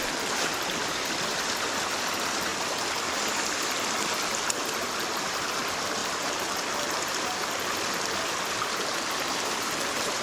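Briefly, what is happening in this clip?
Mountain stream water rushing steadily.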